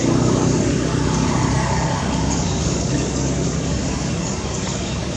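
Steady low rumbling background noise, like road traffic, with no distinct monkey calls.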